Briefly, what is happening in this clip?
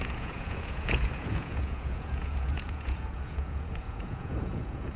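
Riding noise picked up by a bicycle-mounted camera in city traffic: a steady low rumble of road and wind, broken by sharp rattles and knocks.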